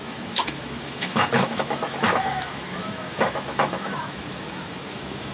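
A handful of sharp knocks and clatters over about four seconds, the loudest a cluster near one and a half seconds in: a plastic cup set down on a tabletop and a person getting up from the table.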